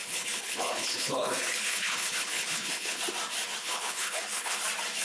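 Repeated rubbing of a drawing tool on paper, a scratchy stroke about four times a second, as when laying down or rubbing away charcoal or graphite. A short voice sound comes in near one and a half seconds in.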